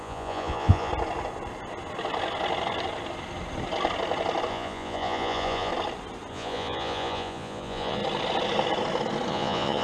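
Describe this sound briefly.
Sound-fitted OO gauge Accurascale Class 37 model locomotive, its DCC sound decoder playing a diesel engine sound through the model's small onboard speaker as it pulls its train away.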